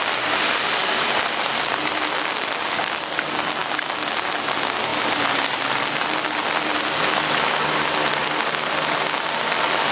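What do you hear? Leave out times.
Heavy rain falls in a steady hiss over a flooded street.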